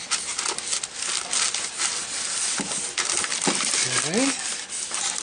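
Clear plastic laminating film crinkling and crackling, with many small clicks, as it is worked down over a foam tail surface with a covering iron.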